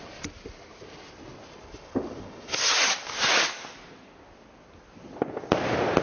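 Two Zink Z1 bouquet rockets: their lit fuses fizz and crackle, then two loud whooshing launches come about two and a half seconds in, a fraction of a second apart. Near the end two sharp bangs half a second apart mark their bursts, followed by a lingering sizzle of the stars, white strobes with ruby red.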